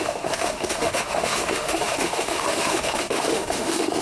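A hand wire whisk beating flour into thick cake batter in a stainless steel bowl: quick, irregular clicks and scrapes of the wires against the bowl, with the wet stir of the batter.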